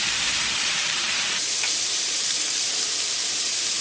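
Pork sizzling steadily in a hot grill pan.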